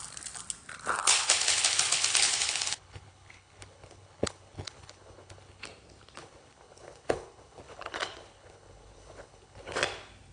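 Dense crinkling and tearing noise as hands squeeze and handle a squishy foam toy, cutting off abruptly a little over two and a half seconds in. Then only a few light taps and soft rustles as a rubbery puffer toy is handled.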